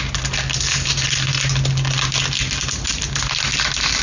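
Plastic candy wrapper crinkling as it is handled and worked open, in a dense run of irregular crackles.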